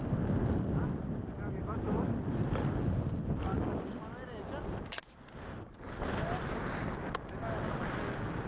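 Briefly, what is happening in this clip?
Wind rushing and buffeting over the camera's microphone as a tandem paraglider flies, loud and gusty.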